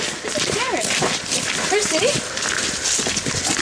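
Footsteps of several people walking through woodland undergrowth: a run of short, irregular steps, with quieter voices talking beneath them.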